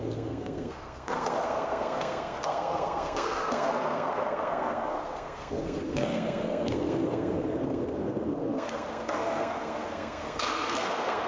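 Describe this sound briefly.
Skateboard wheels rolling on a smooth concrete floor, echoing in an underground garage, with the sharp clacks of the board popping and landing during flatground tricks.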